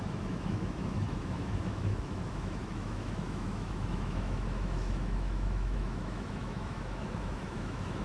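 Steady low rumble of a moving car's engine and tyres on the road, heard inside the cabin, swelling a little for a couple of seconds near the middle.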